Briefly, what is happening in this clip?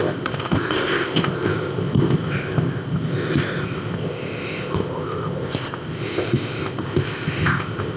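A football being kicked and passed on artificial turf: scattered sharp thuds.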